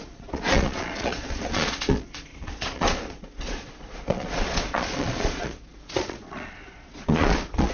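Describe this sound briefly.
Cardboard boxes being handled and opened: repeated scraping, rustling and knocks of cardboard.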